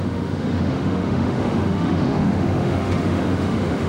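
Small car's engine running as the car drives up and approaches, a steady low rumble growing slightly louder.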